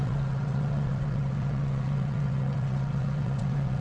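Boat engine running with a steady low hum.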